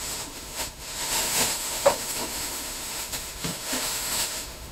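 Thin plastic shopping bag rustling and crinkling as hands rummage inside it, with one brief sharp click about two seconds in.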